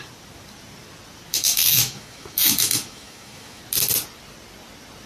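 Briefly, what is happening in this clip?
Nylon cable ties being pulled tight through their ratchet heads: four short zipping bursts, the first two the loudest, after a couple of faint clicks.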